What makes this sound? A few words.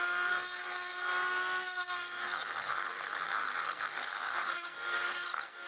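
die grinder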